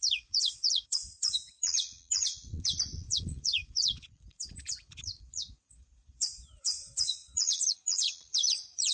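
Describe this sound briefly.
Saffron finches chirping and singing in bouts of rapid, sharp, high notes, with short pauses between bouts.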